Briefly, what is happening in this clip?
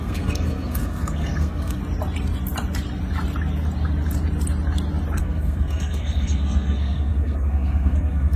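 Water sloshing and dripping in a sink as a baby monkey is washed by hand.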